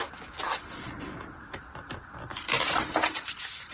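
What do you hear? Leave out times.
Pages of an open-spine paper planner being turned one after another: repeated short paper rustles and swishes, with hands rubbing over the pages.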